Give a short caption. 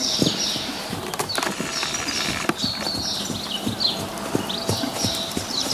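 Hoofbeats of a young Lusitano horse moving at speed around a lunge circle on a sand arena.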